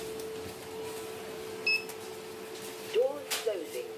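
Otis passenger lift car: a steady hum, a short high beep about two seconds in, then clicks and a brief voice near the end as floor buttons are pressed.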